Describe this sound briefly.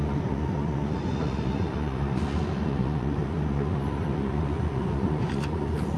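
Steady low rumble of vehicles, with a faint constant tone running through it.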